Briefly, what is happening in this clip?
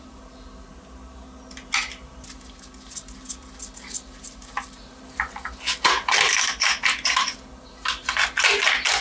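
Dried crust cracking and crumbling off a battered model car as it is squeezed and turned in gloved hands, with small plastic and metal clicks: scattered sharp crackles.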